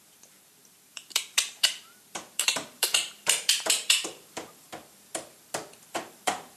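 A small child's hands striking repeatedly, about three times a second, in a run of sharp slaps and claps that starts about a second in.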